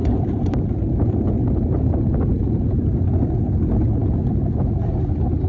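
Gravity luge cart rolling down an asphalt track: a loud, steady low rumble of its wheels on the road surface, with a few faint clicks.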